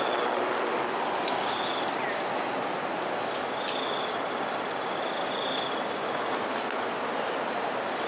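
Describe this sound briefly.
Steady insect chorus, a high-pitched drone in several layers.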